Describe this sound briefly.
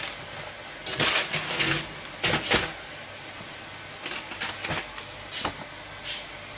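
Baking paper and crisp baked pide crust crackling and rustling under hands handling and lifting the flatbreads: an irregular string of short, dry crackles.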